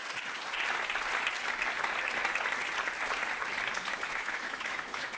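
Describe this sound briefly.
Audience applauding.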